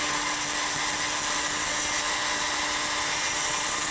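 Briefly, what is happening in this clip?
Handheld rotary tool grinding wood out of the tang area of a wooden rifle stock, relieving it to make room for glass bedding.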